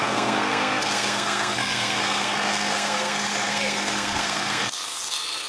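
Belt sander running with the end of a steel tube pressed against the belt, grinding metal over a steady motor hum. About four and a half seconds in, this gives way to the quieter, even hiss of MIG welding.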